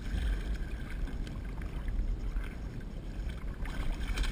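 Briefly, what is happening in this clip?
Shallow bay water splashing and lapping around a wading angler as a hooked speckled trout is played and netted, with wind rumbling on the microphone.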